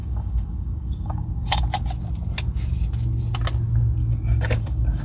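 Scattered small clicks and lip pops from puffing on a tobacco pipe, over a steady low rumble.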